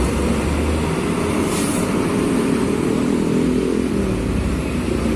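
Heavy diesel trucks and motorcycles passing at low speed in dense traffic, a steady engine rumble with a short hiss about one and a half seconds in.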